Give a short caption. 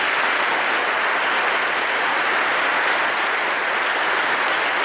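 Large audience applauding loudly.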